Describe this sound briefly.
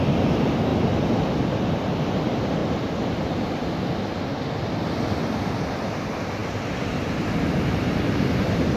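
Ocean surf breaking and washing up a sandy beach: a steady rush that swells and eases as the waves come in.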